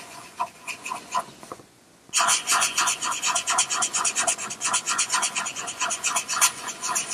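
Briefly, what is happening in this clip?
Felt-tip marker scratching on cardstock in quick back-and-forth strokes, colouring in small circles.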